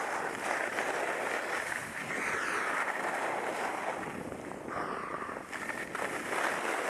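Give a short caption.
Skis running fast down a groomed piste: a continuous rushing scrape of ski edges on snow, rising and falling with the turns. Wind rushes on the microphone throughout.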